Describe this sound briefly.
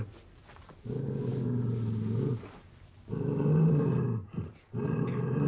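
Growls and roars of a werewolf character.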